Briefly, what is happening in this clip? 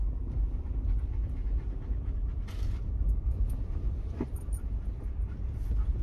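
Cabin noise of a four-wheel-drive vehicle crawling over a bumpy, snowy dirt trail: a steady low rumble of engine and tyres, with occasional knocks and jolts from bumps.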